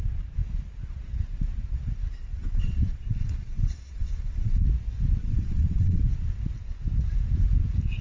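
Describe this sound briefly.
Wind buffeting the microphone, an unsteady low rumble throughout, with a few faint metallic clinks.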